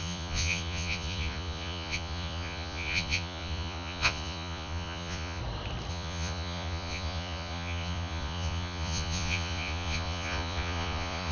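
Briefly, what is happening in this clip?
Cat eating wet food from a bowl: scattered small, sharp chewing and licking clicks over a steady low background rumble.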